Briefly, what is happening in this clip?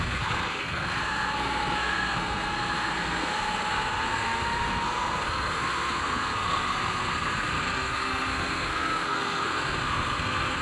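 Honda GX270 four-stroke kart engine running at race pace, its note rising and falling as the kart accelerates and slows for corners, over a steady hiss of wind and spray from the wet track.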